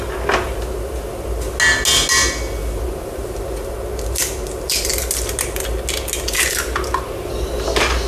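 An egg being cracked on the rim of a stand mixer bowl: a quick cluster of sharp taps with a brief ring about one and a half seconds in, followed by scattered light clicks and clinks of shell against the bowl.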